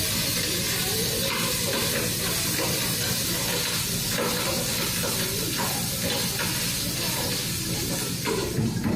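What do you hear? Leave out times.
Food sizzling in a hot frying pan.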